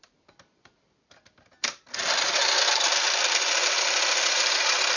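Kodak instant camera's shutter firing with a sharp click about one and a half seconds in, then its ejection motor running steadily as it drives the Instax Square print out of the camera.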